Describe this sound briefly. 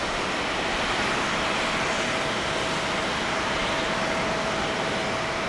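Steady airport apron jet noise: a constant roar with one steady whine held through it, and a few faint swells of higher noise from time to time.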